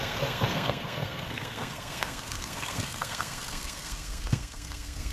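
Anchovies and seawater spilling out of a fine-mesh fishing net into a wooden fish hold: a wet, splashing pour, loudest in the first second.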